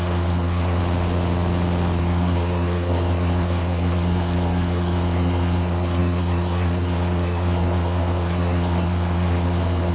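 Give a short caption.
Cessna 172's piston engine and propeller droning steadily in flight, a constant low hum with no change in pitch or power.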